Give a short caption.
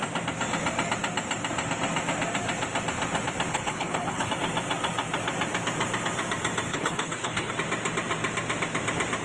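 Heavy diesel earthmoving machinery working: a Caterpillar crawler bulldozer and excavators, their engines running steadily under a fast, rhythmic clatter.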